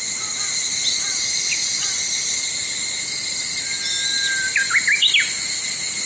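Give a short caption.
Dawn countryside chorus: insects keep up several steady, even high-pitched tones while birds call over them.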